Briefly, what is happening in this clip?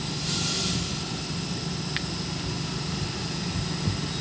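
Hull Trains Class 802 bi-mode train standing at the platform.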